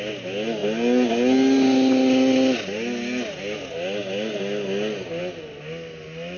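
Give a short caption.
Snowmobile engine working through deep powder, the revs rising and falling constantly as the throttle is worked.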